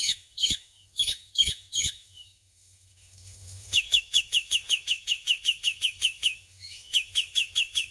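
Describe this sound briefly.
Male black-winged myna (white starling) singing in about eight loud bursts of fast, repeated chattering notes and trills, with short pauses between them, over a faint steady sound of running water.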